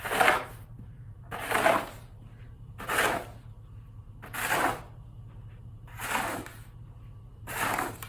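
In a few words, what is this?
snow shovel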